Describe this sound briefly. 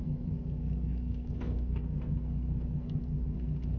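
A boat's engine running steadily, a low rumble with a constant hum.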